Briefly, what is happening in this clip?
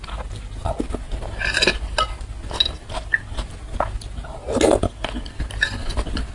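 Close-miked eating of spicy instant-noodle soup.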